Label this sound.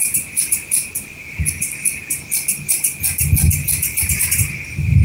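scissors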